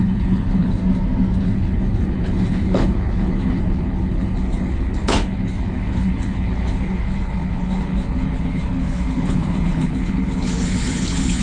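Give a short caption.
Steady low rumble of a Shinkansen bullet train running, heard inside its lavatory, with a few sharp clicks.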